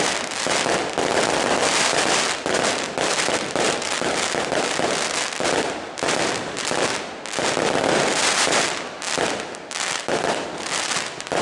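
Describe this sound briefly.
Fireworks display: aerial shells bursting in rapid succession, a dense run of bangs and crackling.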